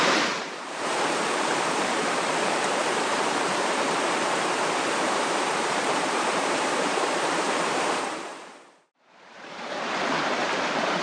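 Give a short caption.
Hillsborough River rapids: water rushing steadily over rocks.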